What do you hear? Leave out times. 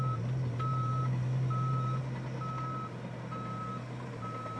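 Shantui SD16L crawler bulldozer's diesel engine working under load as the machine drives during a ground test after a transmission replacement.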